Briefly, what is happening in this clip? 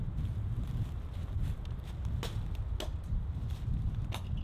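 Hatchet chopping into a leaning fallen tree trunk.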